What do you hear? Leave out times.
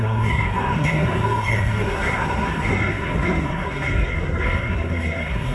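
GE 44-ton center-cab diesel locomotive running alongside on its twin diesel engines, a steady low drone.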